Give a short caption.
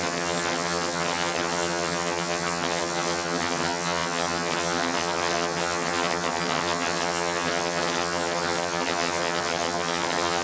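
Steady rushing of a mountain stream cascading through a gorge over small waterfalls.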